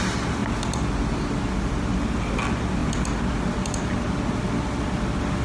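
A few faint computer clicks, several in quick pairs, over a steady low hum of room noise.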